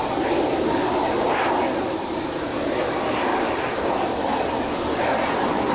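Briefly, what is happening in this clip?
Beechcraft T-6 Texan II's turboprop engine and propeller running steadily on approach with the landing gear down.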